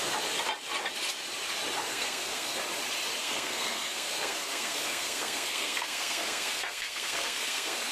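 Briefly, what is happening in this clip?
Footplate sound of the GWR King class steam locomotive No. 6023 'King Edward II' under way.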